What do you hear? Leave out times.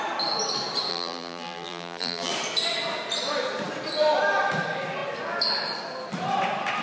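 Basketball game on a hardwood gym floor: the ball bouncing, sneakers squeaking and players and spectators shouting, echoing in a large hall.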